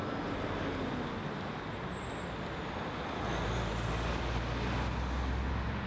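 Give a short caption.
Road traffic at a roundabout.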